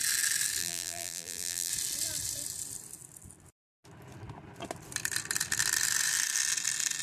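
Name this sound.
beads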